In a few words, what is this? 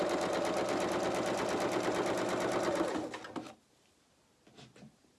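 sewing machine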